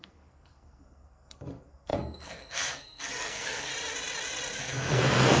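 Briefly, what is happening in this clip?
Cordless drill-driver driving a small screw into the steel motor housing.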